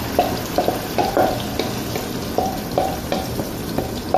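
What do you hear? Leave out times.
Marinated chicken being scraped from a bowl into hot oil in a metal pot, sizzling steadily, with a string of short taps and scrapes against the pot.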